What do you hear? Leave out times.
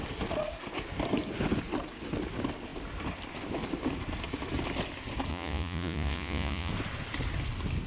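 Mountain bike being ridden over a wet, muddy trail: steady wind buffeting on the camera's microphone with the low rush of tyres through mud and wet leaves, and frequent small rattles and knocks from the bike over bumps.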